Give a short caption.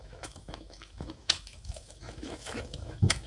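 Close-miked eating.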